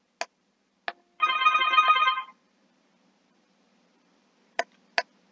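Three sharp clicks, then an Akuvox intercom ringtone sounds for about a second as the doorbell places a call to the indoor monitor. Two more clicks come near the end.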